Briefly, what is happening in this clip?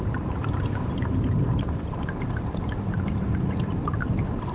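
A steady stream of water pouring and splashing into a pond, with a constant patter of small splashes.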